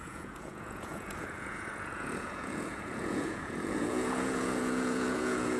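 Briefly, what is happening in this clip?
Engine and propeller of a large radio-controlled Zero scale model in flight, growing steadily louder as it approaches.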